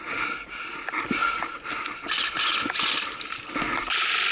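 Airsoft electric rifle firing a long full-auto burst about three and a half seconds in, loud and close. Before it come scattered small clicks and rustling of movement through brush.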